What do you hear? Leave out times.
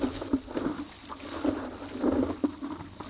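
Sea water rushing and splashing around a 12'6" downwind stand-up paddleboard as it is paddled through choppy water, coming in uneven surges.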